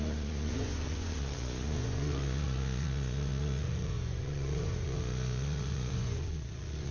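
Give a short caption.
Motor vehicle engine running under a steady low rumble.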